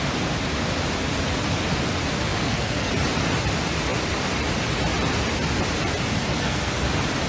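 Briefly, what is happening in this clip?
Steady rushing noise of a waterfall's falling water.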